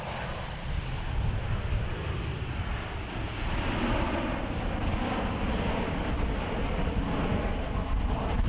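Jet airliner engines, a steady rush of jet noise with a faint high whine that drifts slightly lower in the second half. Wind rumbles on the microphone underneath.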